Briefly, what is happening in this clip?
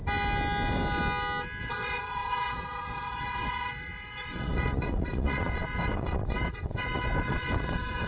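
Car horns honking again and again from a slow line of passing cars, several horns at different pitches sounding at once in long held blasts, over a steady low rumble.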